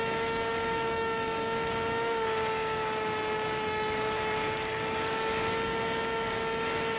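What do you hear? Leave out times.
Radio-controlled model plane's motor and propeller heard up close from an onboard camera: a loud, steady drone at one pitch over rushing air noise.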